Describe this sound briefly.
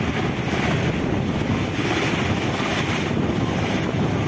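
Sikorsky UH-60L Black Hawk helicopter running close by: its four-blade main rotor and twin General Electric T700 turboshaft engines make a loud, steady rushing noise.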